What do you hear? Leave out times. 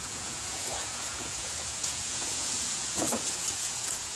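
Ford Focus 2.0L SOHC cylinder head being shifted and settled onto the engine block by hand.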